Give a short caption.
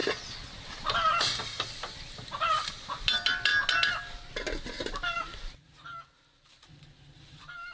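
Chickens clucking.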